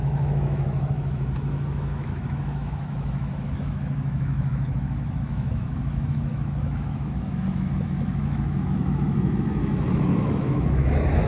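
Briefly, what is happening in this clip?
A steady low mechanical hum, like a motor or engine running, over a background of noise.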